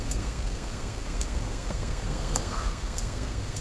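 Computer mouse buttons clicking: about five separate, sparse clicks while nodes are dragged and connected.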